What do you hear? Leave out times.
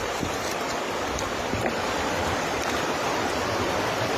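Fast-flowing river rushing steadily.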